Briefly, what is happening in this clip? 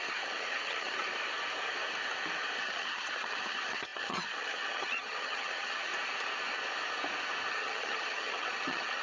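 A steady hiss with a few light knocks as an automotive radiator is lifted out of a truck's engine bay.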